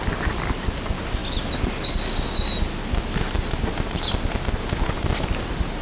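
Whippet puppies' paws and claws pattering and clicking on paving slabs as they scramble around, with a quick run of sharp clicks in the middle. A few short high-pitched peeps are heard about one and a half seconds in.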